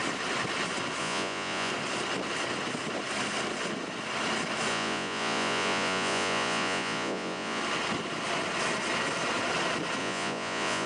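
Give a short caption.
Paratransit shuttle bus running steadily at idle while its Century wheelchair lift unfolds and lowers from the rear doors.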